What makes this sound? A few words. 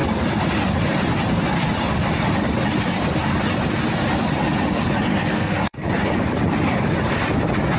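train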